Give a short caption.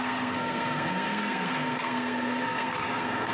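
Multi-Chef food processor running at speed 4, whipping three eggs.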